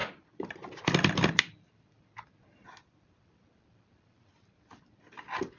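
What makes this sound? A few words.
test leads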